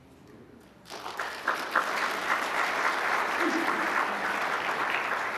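Congregation applauding after a speaker finishes, starting about a second in and dying away near the end.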